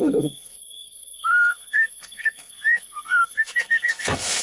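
A person whistling a tune of short, clear notes with small pitch slides. A brief low sound comes just before it, and a breathy rushing noise follows near the end.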